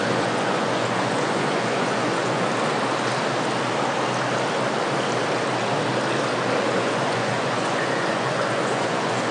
Ponta Do Sol, Portugal - water inside tunnel
water dripping and flowing inside a tunnel, reveberation and resonance, church audio binaurals with zoom h4n